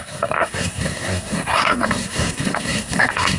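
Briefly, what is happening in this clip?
Stone roller crushing dried red chillies on a flat grinding stone (shil-nora).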